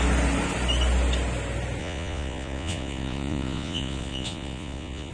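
A motor vehicle's engine rumbling, loudest at first and fading away over a few seconds.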